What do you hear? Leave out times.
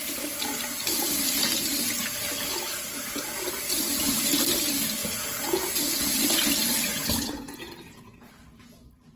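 Bathroom mixer tap running into a sink while hands are rubbed and rinsed under the stream, the splashing swelling now and then.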